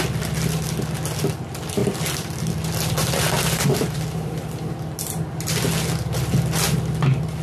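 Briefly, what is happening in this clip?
Clear plastic bag crinkling and rustling as it is handled and pulled open around a plastic action figure, with scattered small clicks and knocks on a tabletop.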